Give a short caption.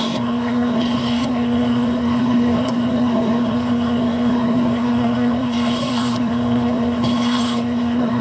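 Bandsaw running with a steady hum while its blade cuts the teeth of a small gear blank. Each tooth cut comes as a brief hiss, about seven scattered through the run.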